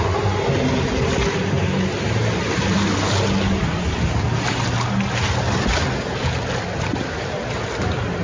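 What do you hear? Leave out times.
Water rushing and sloshing around a river-rapids raft as it floats along the ride channel, over a low steady hum.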